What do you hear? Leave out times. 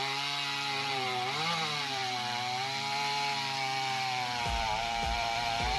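Jonsered 535 vintage two-stroke chainsaw cutting through a thick log at full throttle, its engine pitch dipping and recovering several times as the chain is pressed into the wood.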